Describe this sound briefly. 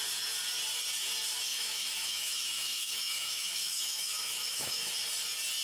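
Steady scratchy rubbing of fingers working the rubber anode cap on a CRT picture tube, close to the microphone.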